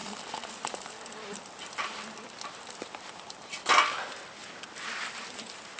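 Small twig fire in a Bushbuddy wood-burning stove, with faint crackles and light clicks of sticks as it is fed, and one short louder rustle about three and a half seconds in.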